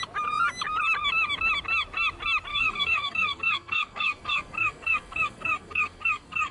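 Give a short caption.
A gull's long call.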